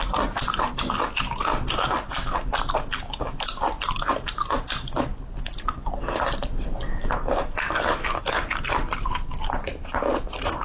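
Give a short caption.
Close-miked biting and chewing of raw geoduck sashimi.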